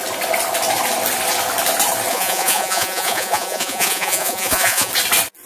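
An egg frying in hot oil in a cast-iron kadai, a loud steady sizzle full of fine crackling spits. It cuts off abruptly about five seconds in.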